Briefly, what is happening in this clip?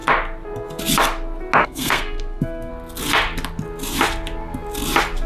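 Ceramic kitchen knife slicing raw daikon radish into sticks on a wooden cutting board: about a dozen crisp cuts, each ending in a knock of the blade on the board, at an unhurried, uneven pace.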